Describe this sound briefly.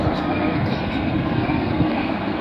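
Outdoor ambience.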